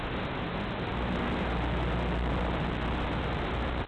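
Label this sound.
model aircraft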